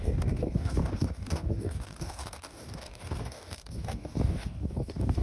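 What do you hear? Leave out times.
Wind buffeting the phone's microphone.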